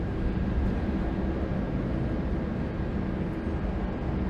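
A vehicle's engine running steadily: an even low rumble with a faint hum.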